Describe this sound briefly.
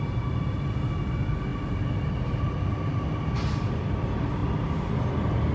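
Alstom Metropolis C830C metro train heard from inside the car as it pulls away and accelerates.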